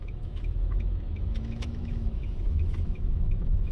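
A car's engine and road noise heard from inside the cabin as a steady low rumble in slow, jammed traffic. A faint, regular ticking runs along with it at about three ticks a second.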